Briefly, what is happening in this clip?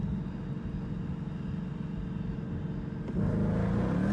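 Twin-turbocharged 2019 Ford Mustang GT's 5.0 L V8 heard from inside the cabin, running steadily.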